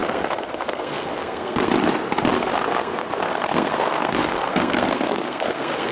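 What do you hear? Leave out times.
Large aerial fireworks display: a dense, continuous barrage of shell bursts, the bangs overlapping one another.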